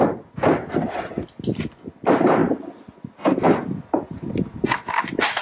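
Cordless impact tools and a steel impact socket being picked up and set down on a workbench: several separate knocks and clunks.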